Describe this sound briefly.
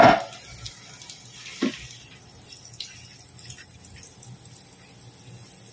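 A stick of butter dropped into a hot nonstick frying pan.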